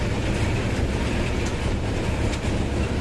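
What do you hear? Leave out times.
Diesel locomotive running at about 80 km/h, heard from inside the cab as a steady low rumble of engine and wheels on the rails.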